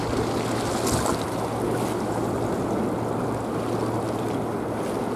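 Steady rush of wind and choppy sea water, with a faint, steady low hum underneath.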